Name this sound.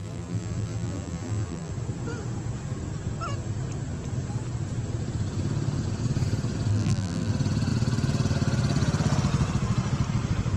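ambient noise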